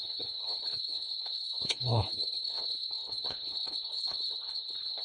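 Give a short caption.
A steady high-pitched insect trill runs throughout, over close, wet chewing and mouth clicks from someone eating.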